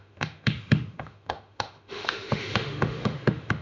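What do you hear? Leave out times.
Silicone pop-it fidget toy's bubbles pressed one after another with a finger.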